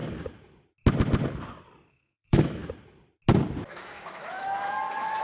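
Four sudden loud bursts of rapid cracking, each dying away within about a second, like gunfire or firecrackers. From about three and a half seconds in, a crowd cheers and applauds.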